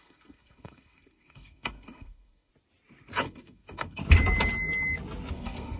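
Daihatsu Atrai van's engine starting, heard inside the cabin: a loud thump about four seconds in, then a steady low running sound with a short beep and a slowly rising whine. Before it there are only a few faint clicks.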